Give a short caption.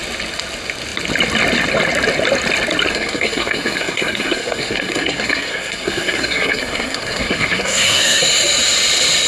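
Scuba breathing heard underwater through a GoPro housing.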